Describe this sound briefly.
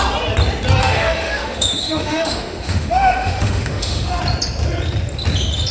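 Basketball being dribbled on a hardwood gym floor, with repeated thumps, under players and spectators calling out, all echoing in a large gym.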